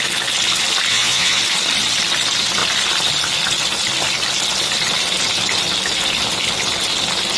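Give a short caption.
Brine-soaked breadfruit sticks deep-frying in hot oil in a steel wok, just put in: a steady, dense sizzle as the water from the salt-water soak boils off in heavy foam.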